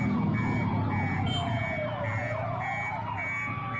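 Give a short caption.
Several vehicle sirens wailing at once, their pitches rising and falling and crossing each other.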